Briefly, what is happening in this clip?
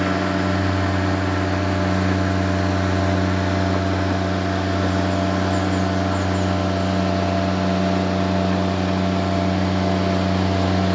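Narrow-gauge carriages rumbling along the track.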